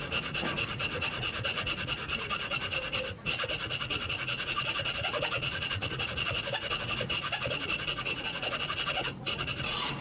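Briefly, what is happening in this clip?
Hacksaw with a fine-tooth blade cutting into a dark wooden block held in a vise, in steady back-and-forth rasping strokes.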